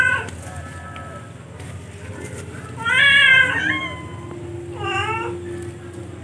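Charcoal F1 hybrid cat meowing three times: one call right at the start, a louder, longer one about three seconds in, and a short, fainter one about five seconds in.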